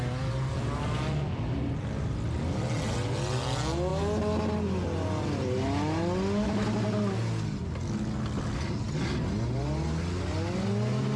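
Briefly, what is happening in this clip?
Compact demolition derby car engine revving hard.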